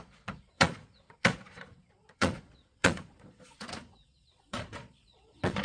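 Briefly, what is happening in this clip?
Large knife chopping bamboo on a wooden board.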